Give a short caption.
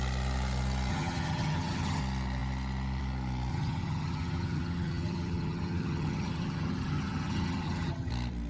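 New Holland tractor's diesel engine running hard at steady high revs while the tractor spins on its rear wheels with the front end raised.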